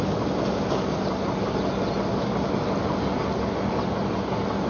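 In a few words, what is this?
outdoor ambience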